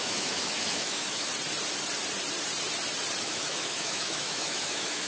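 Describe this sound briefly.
Waterfall rushing.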